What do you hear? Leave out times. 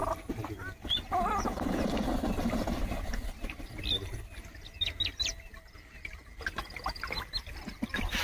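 Waterbirds calling across a wetland.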